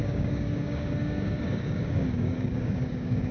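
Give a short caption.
Kawasaki Ninja ZX6R inline-four engine running at a steady cruise, with wind rush over the microphone.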